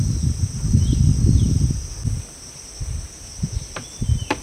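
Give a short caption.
Insects calling steadily in a continuous high-pitched band.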